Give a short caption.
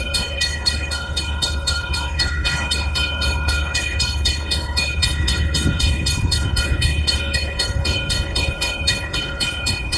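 Railroad crossing warning bell ringing rapidly as the gate arm lowers.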